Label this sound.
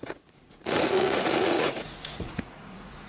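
sewing machine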